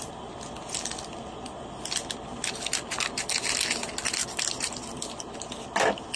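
Scissors snipping through a thin black plastic mailer bag, with a run of crisp cuts and crinkling plastic. A single louder rustle of the bag comes about five and a half seconds in.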